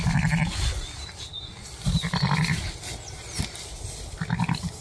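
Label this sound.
sheep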